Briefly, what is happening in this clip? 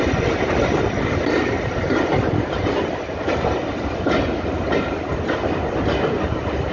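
Passenger coaches of a departing train rolling past at low speed.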